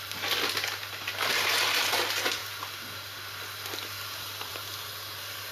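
Metal spoon stirring and scraping onion and tomato paste frying in butter in a steel pot, in two short scratchy bouts in the first few seconds, over a faint steady hum.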